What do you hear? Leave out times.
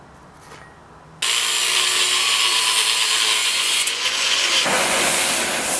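A few faint handling ticks.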